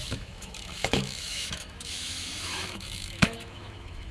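BMX bike coasting around a concrete skatepark bowl, its rear hub's freewheel ticking and tyres rolling on the concrete. Sharp knocks come about a second in and again near three and a half seconds, the second one the loudest.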